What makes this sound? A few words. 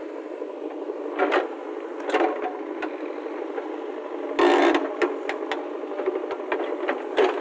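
tractor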